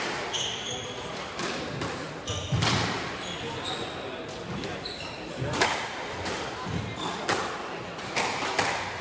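A squash rally: the ball is struck by rackets and smacks off the walls about once a second, each hit echoing around the court, with short high squeaks of court shoes on the wooden floor between shots.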